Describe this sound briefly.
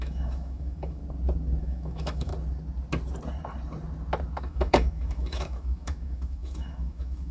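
Small plastic clicks and rustles of hands working instrument-cluster wiring connector plugs wrapped in double-sided tape, pressing them in to sit firmly, over a steady low hum.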